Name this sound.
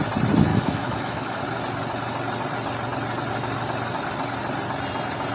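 truck engine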